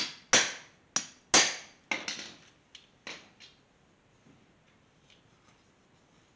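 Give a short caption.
Flat-tip body hammer tapping a dent out of a thin, soft-metal truck trim strip laid on a soft wood block.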